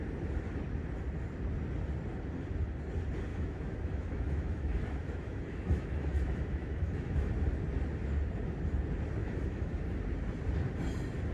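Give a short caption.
R46 subway car running at speed, heard from inside the car: a steady heavy rumble of wheels on the rails.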